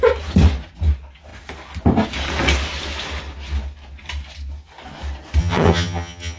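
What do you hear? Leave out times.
Small Yorkshire terrier whimpering and scuffling as it struggles against a nail trim, with sharp clicks and knocks.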